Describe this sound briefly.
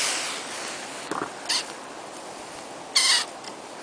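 Canada jays coming to a hand for food.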